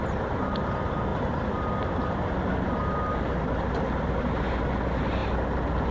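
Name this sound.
backup alarm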